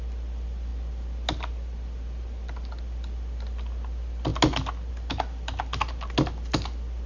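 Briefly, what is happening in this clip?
Computer keyboard keystrokes in short bursts with pauses between them: a command typed into a Linux terminal, a single key press.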